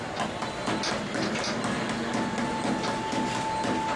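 Boxing-gloved punches landing on a man's abdomen in a rapid series of thuds, about four a second.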